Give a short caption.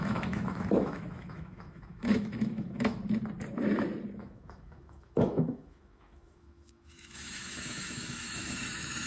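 Beads and water beads clattering and scraping on a cut-glass plate in several sudden bursts with sharp clicks.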